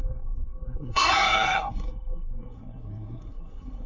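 A car horn sounds once, a steady honk of just under a second about a second in, over the low rumble of a car driving, heard from inside its cabin.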